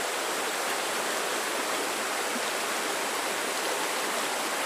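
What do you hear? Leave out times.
Shallow rocky stream rushing and splashing over boulders in a steady, unbroken flow: a bright, hissing rush with little low rumble.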